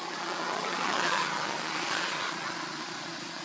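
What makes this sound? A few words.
vehicle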